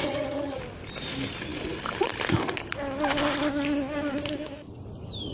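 A flying insect buzzing, a wavering hum that fades out about a second in and comes back for nearly two seconds in the middle. A few faint clicks fall in between.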